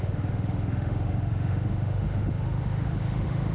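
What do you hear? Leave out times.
Motorcycle engine running steadily while the bike is ridden, with a strong low engine note and an even rush of wind and road noise over it.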